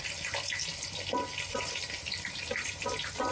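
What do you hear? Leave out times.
Chopped onions sizzling in hot oil and ghee with whole spices in a pot: a loud, hissing sizzle that gradually dies down as the onions cool the oil. Scattered light taps come as more onion pieces are dropped in by hand.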